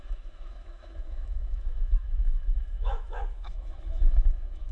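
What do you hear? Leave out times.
Skateboard wheels rolling over a concrete road with a steady low rumble.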